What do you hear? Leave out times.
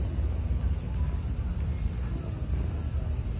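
Insects droning steadily in the trees, a continuous high-pitched buzz, over a low steady rumble.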